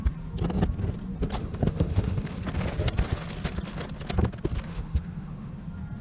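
Gloved hands rustling a paper shop rag and plastic packaging while handling a small engine part on a workbench, with scattered light clicks and one sharper click about two-thirds of the way through. A low steady hum sits underneath.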